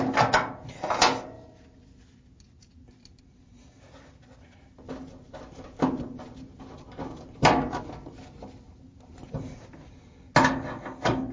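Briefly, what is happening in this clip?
Irregular metallic clicks and knocks of a nut driver and screws against a dryer's sheet-metal cabinet as the rear roller axle bracket is screwed in by hand.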